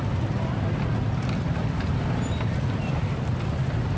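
Steady low rumble of busy street traffic, with a few faint short high chirps over it.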